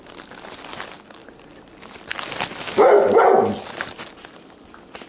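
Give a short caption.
Airedale terrier barking.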